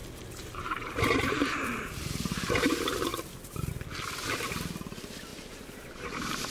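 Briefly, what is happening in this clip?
A lioness and a leopard growling and snarling in repeated rough outbursts.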